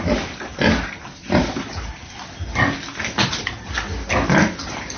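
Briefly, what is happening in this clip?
Pigs grunting.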